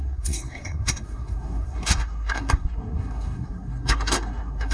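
Irregular metallic clinks and knocks as a steel exhaust clamp is handled and fitted over a joiner sleeve on a corroded van exhaust pipe. A few of the clinks ring briefly near the start.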